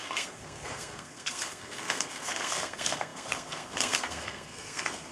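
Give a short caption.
A litter of puppies eating dry kibble from a shared plate: irregular crunching and clicking of small teeth on the kibble and plate, with their paws rustling the newspaper underfoot.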